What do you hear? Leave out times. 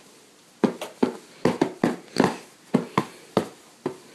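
A toddler's hands slapping on top of an upholstered ottoman: a quick, irregular series of about a dozen sharp smacks.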